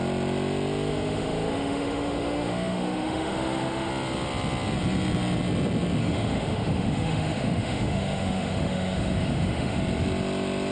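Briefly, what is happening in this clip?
Ducati 1199 Panigale's Superquadro V-twin engine heard from on board at speed on a track, the revs climbing under throttle and dropping off several times as the rider brakes and accelerates through the corners. Wind rush on the fairing runs beneath it.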